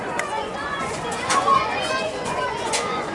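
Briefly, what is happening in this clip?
Sideline chatter from a youth football team: many overlapping voices of players and coaches talking and calling out at once, with no single clear speaker.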